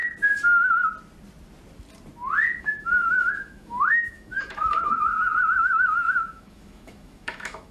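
A person whistling a tune in three phrases, each starting with a quick upward swoop and ending on a long warbling note, the last phrase the longest. A short clatter near the end.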